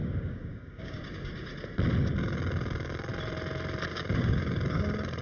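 A low rumble, loudest at the start and again from about two seconds in.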